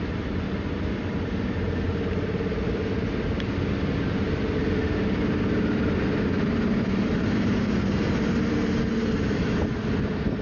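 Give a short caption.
EP07 electric locomotive and its passenger coaches running into the station with a steady hum over the rumble of the wheels. After a break, the train is moving off past the platform, and a whine rises steadily in pitch as it gathers speed.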